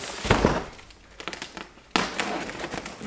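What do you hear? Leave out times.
A cardboard box being opened by hand.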